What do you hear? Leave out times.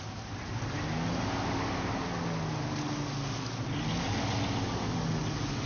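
Vehicle engine running while driving through deep floodwater, with a steady rush and splash of water.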